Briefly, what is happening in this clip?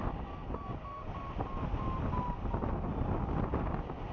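Airflow buffeting the microphone during paraglider flight, with a variometer beeping over it: a thin tone whose pitch creeps up over the first two-thirds.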